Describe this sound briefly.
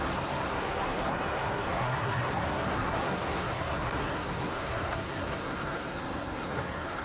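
1999 Nissan Sentra's 2.0-litre four-cylinder engine idling, under a steady hiss of noise.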